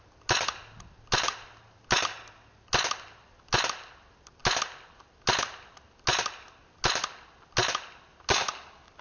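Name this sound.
paintball marker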